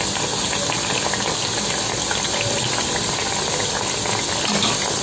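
Thekua dough rounds deep-frying in hot oil in a steel pan: a steady bubbling sizzle with fine crackles. A brief louder sound comes about four seconds in.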